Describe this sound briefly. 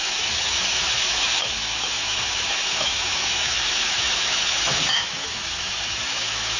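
Diced vegetable filling sizzling in a frying pan as flaked milkfish is added and stirred in with a spatula: a steady sizzle with scraping and a few sharp knocks of the spatula against the pan.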